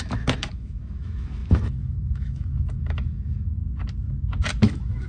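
Ratchet and 19 mm socket loosening the drain plug on a steel engine oil pan, then the plug being turned out by hand: scattered metallic clicks, with a few sharper knocks about one and four seconds in.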